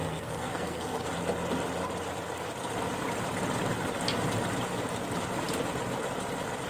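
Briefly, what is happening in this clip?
Chicken pieces in spicy masala sizzling and frying in a pan.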